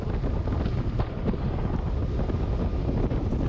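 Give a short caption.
Wind rushing over the microphone on a boat under way, a steady, uneven buffeting noise with the boat's running sound beneath it.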